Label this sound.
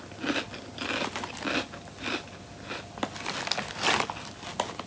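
chewing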